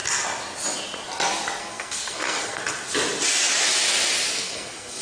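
Light clicks and knocks of a battery and its leads being handled on a wooden desk as the battery is taken out and turned round in a small demonstration circuit. About three seconds in there is a rustle lasting over a second.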